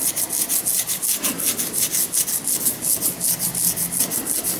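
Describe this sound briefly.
Long fingernails scratching through hair on a dandruff-flaked scalp. The strokes are fast and dry.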